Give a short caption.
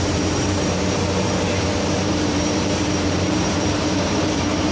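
Steady mechanical drone of heavy machinery, with several constant humming tones and a faint high whine riding on the noise.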